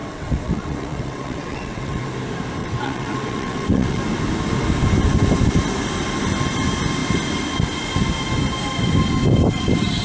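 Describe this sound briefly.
Hitachi Class 800-series intercity express train running into the platform and passing close by. Its rumble grows louder as it nears.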